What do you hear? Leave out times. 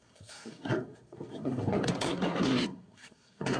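Metal barrel bolts on a steel gate rattling and scraping as they are slid back by hand.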